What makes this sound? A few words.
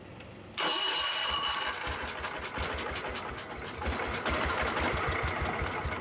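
tractor engine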